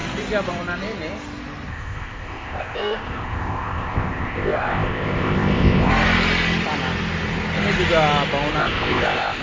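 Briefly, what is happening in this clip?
Street traffic.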